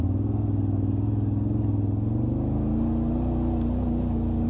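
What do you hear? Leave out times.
An off-road vehicle's engine running under changing throttle, its pitch rising and falling again and again as it is revved and eased off.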